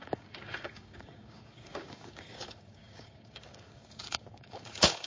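Light clattering and rustling of broken plastic TV pieces in grass, with one sharp knock about four and a half seconds in.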